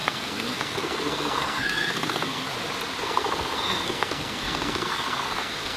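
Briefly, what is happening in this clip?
Steady rain falling on wet concrete and wire fencing, a continuous hiss with a few short high chirps over it.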